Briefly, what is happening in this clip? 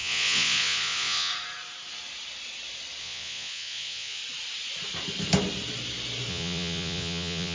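Compressed air hissing as the ball valve on a compressor tank charged to 150 PSI is opened and air rushes into the copper supply line.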